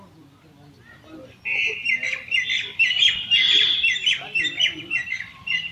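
A bird calling in a quick run of repeated high chirps, about three a second, starting about one and a half seconds in and stopping near the end.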